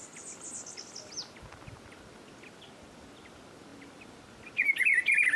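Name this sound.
peppershrike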